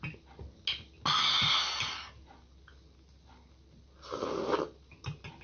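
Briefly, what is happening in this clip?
Hot chocolate slurped off a spoon: three noisy slurps that draw in air over the drink, which is too hot to take in one go, with faint spoon clicks between.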